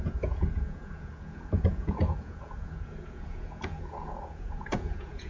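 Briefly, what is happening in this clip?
Computer keyboard keys pressed one at a time at an uneven, slow pace, typing a password, over a steady low hum.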